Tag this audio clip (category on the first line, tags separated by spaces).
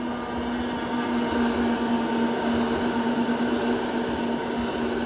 Sound effects > Vehicles
tram Tampere vehicle